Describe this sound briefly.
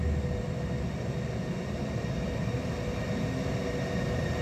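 ÖBB class 1144 electric locomotive and its CityShuttle coaches rolling past on a shunting move.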